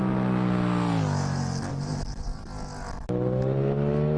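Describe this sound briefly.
Suzuki TL1000S motorcycle's 996 cc 90-degree V-twin through its exhaust, accelerating hard through several gears, the pitch climbing and dropping back at each shift.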